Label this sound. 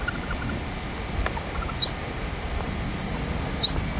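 animal call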